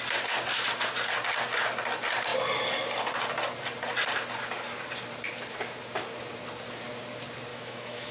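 Light clicks and taps of hard plastic as DJI FPV Goggles V2 are handled and adjusted on a table, thinning out about halfway through to a few faint isolated clicks.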